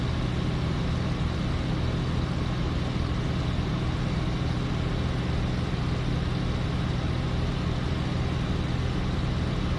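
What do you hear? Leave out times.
P-51 Mustang's V-12 piston engine running steadily at cruise power, heard from inside the cockpit with a steady low hum and airflow rush over it.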